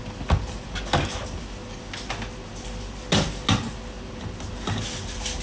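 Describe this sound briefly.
Scattered knocks and clicks of a bench meter and a light-bulb holder being handled and set down on a workbench.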